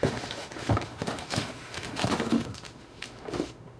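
Hands rummaging in a cardboard shipping box, with rustling and scattered knocks from the box and the packaging inside it.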